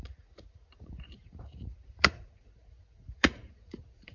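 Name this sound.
knocking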